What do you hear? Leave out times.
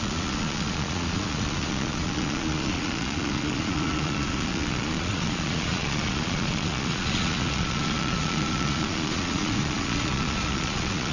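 Machinery of a wood pellet production line running together: rotary drum dryer, sawdust belt conveyor and dust-collector fans.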